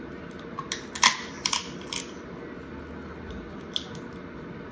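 Crab leg shell cracking and snapping as it is broken apart by hand to get at stubborn meat: a cluster of sharp cracks between about one and two seconds in, and one more near the four-second mark.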